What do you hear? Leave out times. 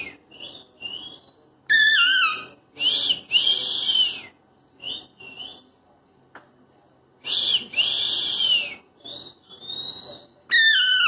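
Alexandrine parakeet calling.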